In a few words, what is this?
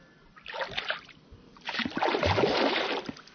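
water splash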